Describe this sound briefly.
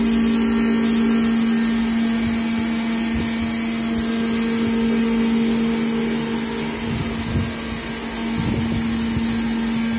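Spindle of an Acctek AKG1212C ATC CNC router running at a constant speed: a steady hum with an even pitch over a hiss.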